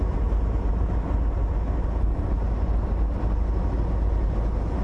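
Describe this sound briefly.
Inside a semi-truck cab at highway speed: a steady, loud low rumble of the diesel engine and tyre and road noise, even throughout.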